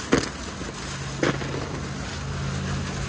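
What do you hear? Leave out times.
Steady low hum of motor vehicle engines running.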